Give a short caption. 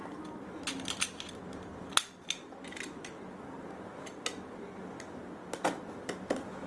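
Small cardboard product box being opened by hand: a cutting tool slitting the tape seal, with scattered irregular clicks, taps and scrapes of cardboard and handling.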